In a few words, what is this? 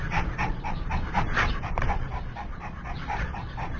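dog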